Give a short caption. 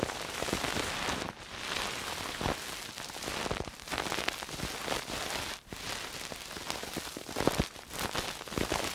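Close-miked ASMR trigger sounds: an object rubbed and worked right against the microphone, giving a dense, continuous crackling and rustling with many small clicks.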